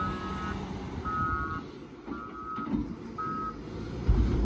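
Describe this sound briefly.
JCB 455 wheel loader's diesel engine running steadily as the machine works.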